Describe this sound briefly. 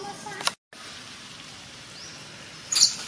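Long-tailed macaques feeding on leaf litter: a few short squeaky calls and scattered clicks and rustles.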